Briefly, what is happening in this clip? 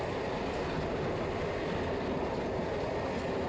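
Container freight train rolling past close by.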